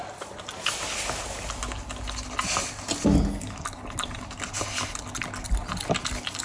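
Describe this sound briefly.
Raccoon eating cooked rice from a stainless steel pot, close-up: a steady run of small, irregular chewing and smacking sounds, with four louder thumps.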